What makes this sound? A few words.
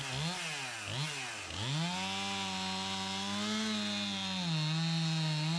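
chainsaw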